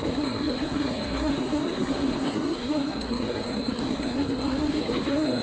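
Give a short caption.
A steady machine-like hum with a faint, thin high whine over it, holding an even level throughout.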